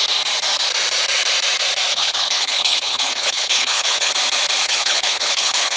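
Loud, steady hiss of radio static from a ghost-hunting spirit box, cutting in abruptly. The hunters listen through it for the robotic-sounding voice they believe answers them.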